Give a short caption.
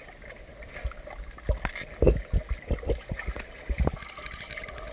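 Muffled underwater sound of a pool as a boxer dog dives in and swims down: water churning and bubbling.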